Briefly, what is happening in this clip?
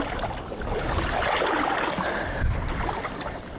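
Shallow seawater sloshing and lapping in irregular surges, close to the microphone.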